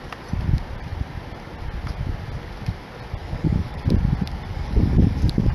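Wind buffeting the phone's microphone in uneven gusts, heaviest in the second half. No horn sounds.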